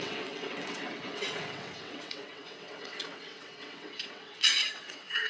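Spoons and forks clinking against plates and bowls during a meal: scattered light taps, with one sharper clink about four and a half seconds in.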